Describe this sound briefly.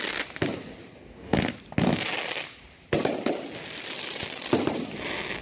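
Aerial fireworks going off: a quick, irregular string of about a dozen sharp bangs as shells burst, with a steady hiss of noise between the reports.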